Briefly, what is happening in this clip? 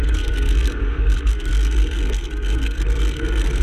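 Wind rushing over a handlebar-mounted camera's microphone on a road bike at speed, mixed with passing road traffic.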